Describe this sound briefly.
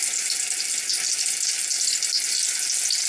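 Rice paper wraps with mushroom filling deep-frying in a pan of hot oil.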